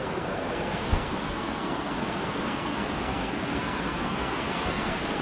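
Mountain stream rushing over rocks: a steady wash of running water, with a single low thump about half a second in.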